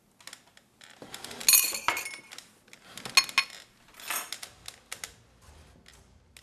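Glassware, china and cutlery clinking and knocking at a dinner table. A few sharp, ringing clinks stand out about one and a half and three seconds in.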